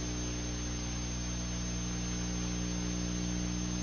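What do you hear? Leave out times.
Steady electrical mains hum with a faint hiss and a thin, steady high whine, with nothing else on the track.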